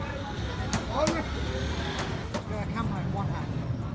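Busy street ambience: unintelligible background voices over a steady low rumble of traffic, with a few sharp clicks about a second in and again after two and a half seconds.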